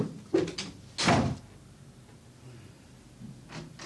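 A room door being shut: a few light knocks of the door and latch, then a louder thud about a second in.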